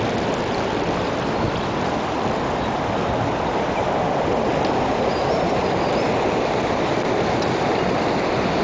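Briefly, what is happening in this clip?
Rushing water of a fast mountain river.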